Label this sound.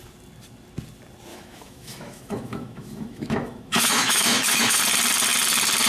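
impact wrench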